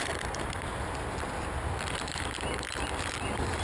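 A plastic soft-bait bag being handled close to the microphone: scattered short crinkles and rustles over a low steady rumble.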